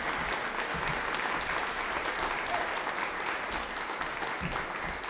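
Audience applauding, a room full of steady clapping that eases off slightly near the end.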